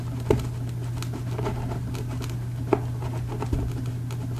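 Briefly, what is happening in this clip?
Fingers pressing and smoothing a glued fabric edge into a book cover: faint scratching of cloth on board with a few soft taps, over a steady low hum.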